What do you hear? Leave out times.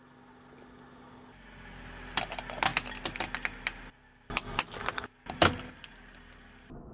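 Car engine idling while the car's tyre rolls over and crushes brittle objects on asphalt: a run of cracking and snapping.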